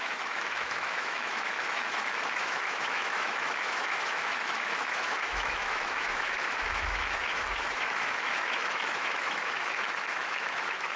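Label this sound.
applause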